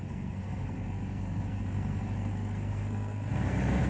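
Swapped VW 1.9 L ALH TDI four-cylinder diesel heard from inside the cab, running steadily at low revs around 1500 rpm. About three and a half seconds in it grows louder as the throttle opens and the engine pulls under load.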